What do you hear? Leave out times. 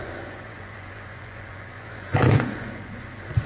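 Thin craft wire and a small wooden template being handled on a cutting mat.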